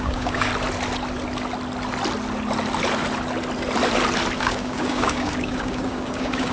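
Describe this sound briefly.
Aquarium aeration: air bubbling up from an airstone and sponge filters and breaking at the water surface, a continuous trickling bubble with many small pops, over a steady low hum.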